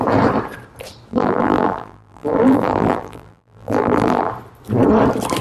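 Stability ball jackknife repetitions: a rhythmic rushing sound in five swells a little over a second apart, in time with the knees tucking and the ball rolling in and out.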